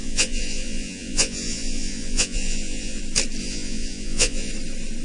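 Clock ticking, one tick a second, over a steady background hiss.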